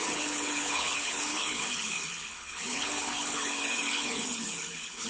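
Handheld electric saw cutting through laminated plywood board, a loud, harsh screaming cut. The motor's pitch sags as the blade bites and climbs back, twice.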